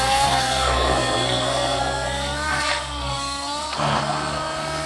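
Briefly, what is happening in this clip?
Miniature Aircraft Fury 55 RC helicopter's OS 50 two-stroke glow (nitro) engine running hard through aerobatic manoeuvres, its pitch repeatedly rising and falling.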